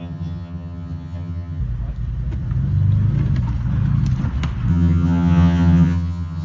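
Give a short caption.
Side-by-side UTV engine running at low revs as the machine crawls over rock ledges, swelling with several short bursts of throttle.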